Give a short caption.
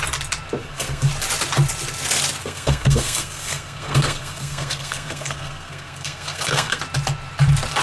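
Trading card boxes and packs being handled and opened: scattered crinkles, clicks and taps coming in short clusters, over a faint steady hum.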